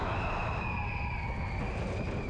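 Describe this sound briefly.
Big Thunder Mountain Railroad mine-train roller coaster running along its track, heard from a seat on board: a loud, steady rumble and clatter of the wheels on the rails.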